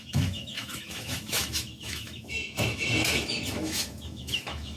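Rustling and light knocks with a few scattered high duckling peeps, and a short squeaky call about two and a half seconds in.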